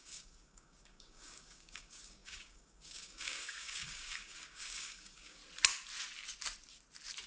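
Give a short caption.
Irregular rustling and crinkling of craft materials being handled.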